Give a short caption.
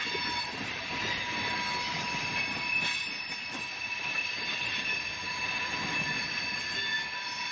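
Coal hopper cars of a CSX freight train rolling past, their steel wheels squealing against the rail in several steady high-pitched tones over the low rumble of wheels on track.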